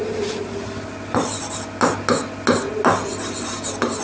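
Marker pen writing on a whiteboard: a string of short, quick strokes, about seven in the few seconds, over a low steady hum.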